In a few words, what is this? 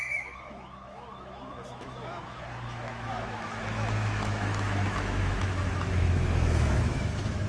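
siren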